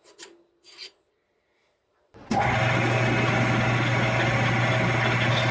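Light metal-on-metal rubbing and scraping as a turned steel part is worked into a collet by hand. After a break, a ShopTask lathe-mill combo comes in with a sharp click about two seconds in and runs steadily with a constant low hum.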